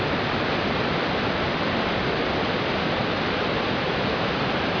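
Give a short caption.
Loud, steady rush of falling water, an unbroken hiss with no separate splashes.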